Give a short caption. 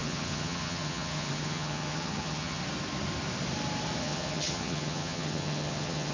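Electric commuter train running on the track: a steady rumble and rush that swells and eases, with two sharp clicks.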